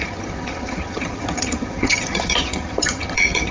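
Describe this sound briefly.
Plastic chopsticks tapping and scraping on a ceramic plate, with scattered clinks.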